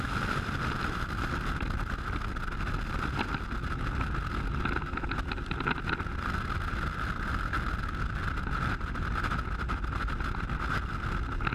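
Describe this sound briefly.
Mercury Racing 400R supercharged outboard running at high speed on a flats boat, with wind buffeting the microphone and water rushing off the hull.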